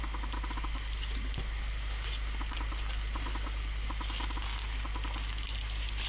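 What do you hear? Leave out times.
A woodpecker drumming in several short rolls of rapid, evenly spaced taps, over the steady rush of a shallow creek.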